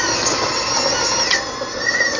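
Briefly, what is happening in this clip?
Axial AX24 micro RC crawler's electric motor and gear train whining as it climbs a slope.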